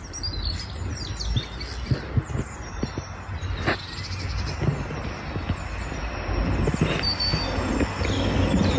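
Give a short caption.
Small songbirds chirping and twittering in many short high calls over a steady low outdoor rumble, with a few sharp knocks.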